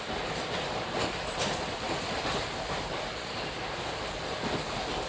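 Commuter train running at speed, heard from inside the passenger car: a steady rumble of wheels on the rails, with a few sharp clacks as the wheels pass over rail joints.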